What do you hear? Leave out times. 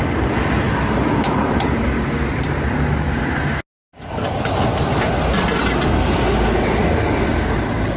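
Corn popping in the steel kettle of a cart-style popcorn machine.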